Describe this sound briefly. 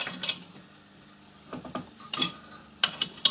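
Irregular metallic clinks and knocks as a metal brake hub plate is handled and seated against a lathe's three-jaw chuck, over a faint steady low hum.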